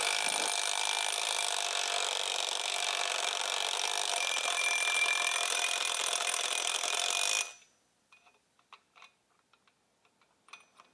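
Cordless drill spinning a Ford Model T camshaft in its bearings to run it in: a steady whirring with a high whine that cuts off suddenly about seven and a half seconds in. A few faint clicks and taps follow.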